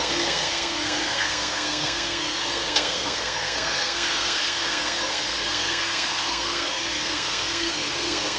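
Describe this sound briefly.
Electric toothbrush buzzing while teeth are brushed, its tone wavering as it moves in the mouth, over a steady rushing noise.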